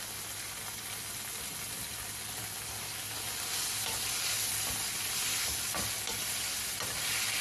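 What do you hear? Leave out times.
Bacon sizzling in oil in a frying pan, a wooden spatula stirring it and knocking against the pan in many short clicks. Later, thawed udon noodles are stir-fried with the bacon, the spatula scraping and tapping the pan over the sizzle.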